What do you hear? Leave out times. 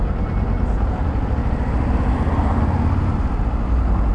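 Kawasaki Z400 parallel-twin engine running under way in city traffic, over a steady rush of road and wind noise.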